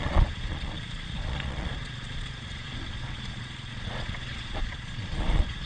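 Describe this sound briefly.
Shallow creek water flowing and lapping close to the microphone.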